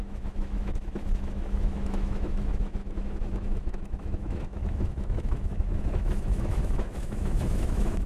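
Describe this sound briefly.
Inflatable boat running at speed under outboard power: a steady engine hum under heavy wind buffeting on the microphone.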